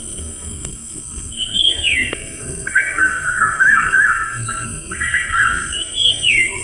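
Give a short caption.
Several wild birds calling: short falling whistles and quick rapid trills, one after another at irregular intervals. Under them runs a steady background hiss with a thin high-pitched hum.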